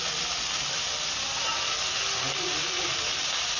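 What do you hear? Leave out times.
Chopped carrots, onion and green chillies frying in hot oil in a metal kadai.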